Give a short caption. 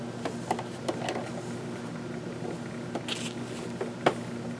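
Pfaff Select 1546 sewing machine stopped, with a faint steady hum and a few small clicks and rustles as the fabric is repositioned by hand.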